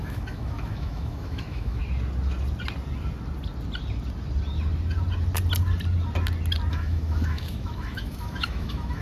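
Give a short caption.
Birds calling faintly over a low rumble.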